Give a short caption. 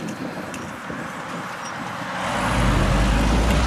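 Road traffic: motor vehicles passing close by.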